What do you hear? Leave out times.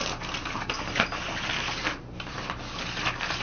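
Cat's Meow battery-powered cat toy running: the wand it drives sweeps under the fabric cover with a steady rustling and scratching over a faint motor hum.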